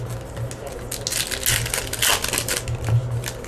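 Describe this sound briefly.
Foil trading-card pack wrappers crinkling and tearing as the packs are torn open and the cards handled.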